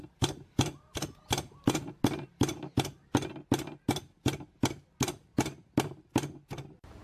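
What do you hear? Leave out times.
A wooden pestle pounding chilies, garlic and salt in a mortar.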